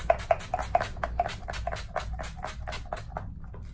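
Makeup setting spray being spritzed onto the face from a pump mist bottle: a quick run of about a dozen and a half short sprays, about five a second, stopping about three and a half seconds in.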